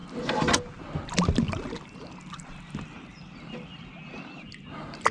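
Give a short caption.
A few sharp knocks of handling on the kayak.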